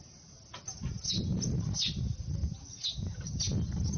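High, sharp chirping calls, each sliding down steeply in pitch, about seven in quick succession over a steady low rumble.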